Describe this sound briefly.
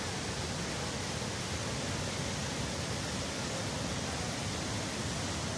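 Muddy floodwater rushing and churning through a breached, eroding earth bank: a loud, steady rushing noise with no let-up.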